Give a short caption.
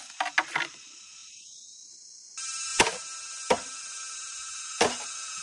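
Sharp chopping knocks, a blade striking wood: a few quick strikes early.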